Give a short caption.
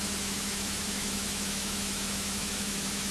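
Single-engine light aircraft's piston engine running at taxi power, a steady hum under a strong even hiss.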